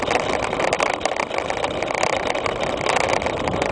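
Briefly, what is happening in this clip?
Wind rushing over the microphone of a camera mounted by a mountain bike's front suspension fork while riding a bumpy dirt trail, with the bike rattling and knocking over the ground. A steady loud rush with frequent short knocks.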